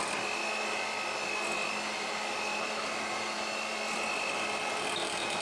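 Electric hand mixer running steadily with a constant high whine as its beaters churn thick cake batter in a bowl, with a brief rattling near the end.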